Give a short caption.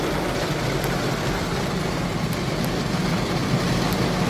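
Heavy rain falling on a car's roof and windows, heard from inside the cabin, over a steady low hum from the car.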